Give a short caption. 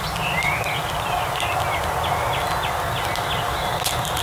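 Birds singing, with scattered sharp cracks and snaps from a smouldering campfire of damp kindling being tended by hand.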